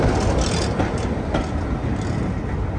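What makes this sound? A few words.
train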